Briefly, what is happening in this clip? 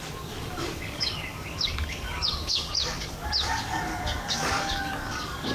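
Birds chirping.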